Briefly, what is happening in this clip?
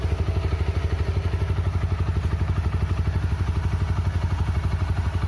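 Honda CBR250R's single-cylinder engine running through its stock exhaust, heard close to the muffler. It idles steadily.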